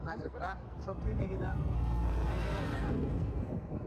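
A motor vehicle passing close on the road: a rush of road and engine noise swells to a peak a little past halfway and then eases off, mixed with wind on the microphone. A man speaks briefly at the start.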